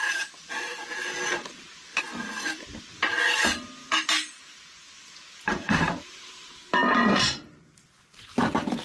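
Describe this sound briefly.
A kitchen knife chopping Brussels sprouts on a bamboo cutting board, in quick runs of strokes, mixed with the clatter of cast iron cookware and utensils.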